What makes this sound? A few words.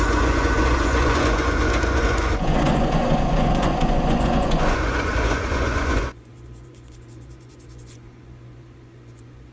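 drill press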